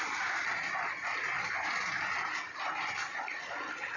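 Hot charcoal in a small steel cup sizzling with a steady hiss as oil on the coals burns off into smoke.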